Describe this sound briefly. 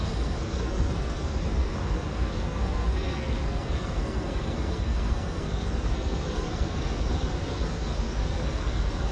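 Steady low rumble with an even rushing hiss from a hydroelectric dam's running turbines and churning outflow water.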